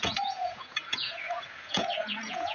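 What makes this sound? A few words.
knife chopping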